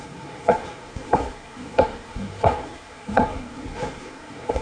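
Chef's knife chopping bacon into small cubes on a wooden cutting board: about six even strokes, roughly one every two-thirds of a second.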